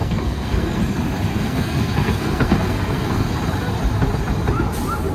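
Heritage diesel railcar passing slowly at close range: its diesel engine running with a steady low rumble, and a few wheel clicks over the rail joints.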